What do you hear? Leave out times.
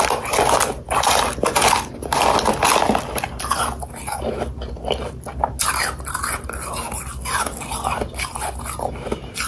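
A person biting and chewing powdery, slushy ice in many short crunches.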